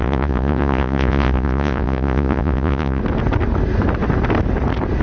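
Wind rushing and buffeting against the microphone over the steady low rumble of a moving vehicle.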